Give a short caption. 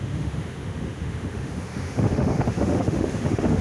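Sea waves breaking and washing up a sandy beach, with wind buffeting the microphone.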